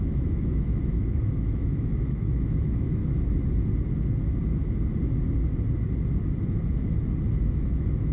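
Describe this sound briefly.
Jet airliner cabin noise heard by the window seat: a steady low rumble of the engines and rushing air, with a thin steady high whine over it.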